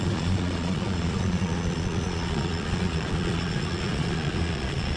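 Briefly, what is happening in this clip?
Loaded open box wagons of a long freight train rolling past, a steady loud rumble of wheels on the rails.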